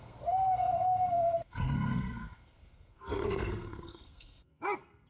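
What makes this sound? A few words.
animal calls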